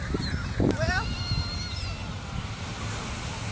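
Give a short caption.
A steady low rumble of wind on the microphone and surf.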